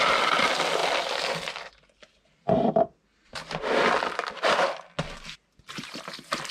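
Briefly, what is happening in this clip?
Dry corn-cake meal tipped from a plastic jug into a plastic bowl with a brief rushing pour.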